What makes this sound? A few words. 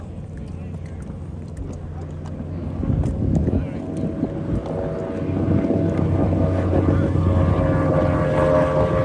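race boat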